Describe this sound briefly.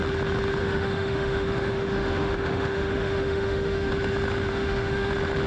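Honda CBR650R inline-four with its stock exhaust holding a steady high-revving note at motorway speed, under heavy wind rush.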